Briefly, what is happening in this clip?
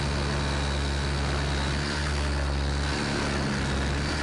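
Electric motor and spinning main rotor blades of a Thunder Tiger e700 radio-control helicopter in flight: a steady blade buzz under a high, even motor whine, its pitch shifting slightly a few times.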